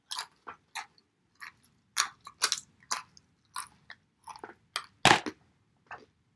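A person biting into and chewing a crunchy snack: a run of short, sharp crunches, several a second, the loudest about five seconds in.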